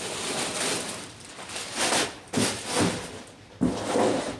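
Plastic bag crinkling and rustling as it is pulled off and worked around an electric monocycle: a steady rustle at first, then several short bursts of crinkling.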